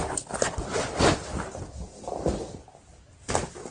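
Handling noise of school supplies being packed into a backpack: a plastic folder slid in, with a run of short knocks, taps and rustles, a quieter moment, then one more knock near the end.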